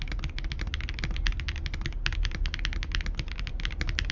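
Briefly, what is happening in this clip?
GAS67 65% mechanical keyboard being typed on fast and continuously: a dense run of clacky keystrokes, the case damped only by its stock foam sheet and silicone dampener.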